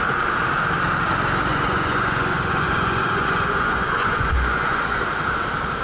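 Small commuter motorcycle engine running steadily while riding in traffic, with road noise, and a brief click followed by a low thump about four seconds in.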